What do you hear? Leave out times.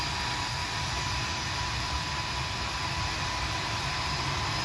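Walter Motorlet M701C-500 turbojet starting. The engine spins up with a rising whine and a fast ticking.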